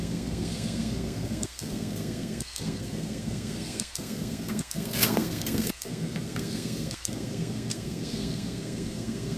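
Steady low background hum with a few faint clicks, and a short rustle about four and a half seconds in.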